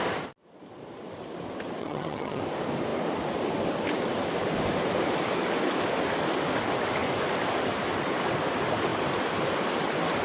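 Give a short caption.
Shallow mountain creek rushing and splashing over rocks, a steady water noise.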